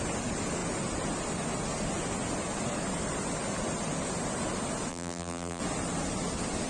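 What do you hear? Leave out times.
Steady, even rush of a waterfall and the rocky mountain stream below it, running water tumbling over boulders.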